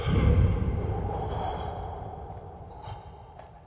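A man's long, loud, stunned gasp of breath blown close into a handheld microphone. It starts abruptly and trails off slowly over about three seconds.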